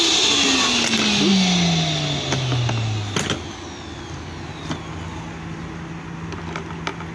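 Krisbow FRVCW12 wet-and-dry vacuum cleaner's motor winding down after switch-off, its whine falling steadily in pitch and fading over about three and a half seconds. Plastic clicks and knocks follow, the sharpest about three seconds in, as the motor head is unlatched and lifted off the tank.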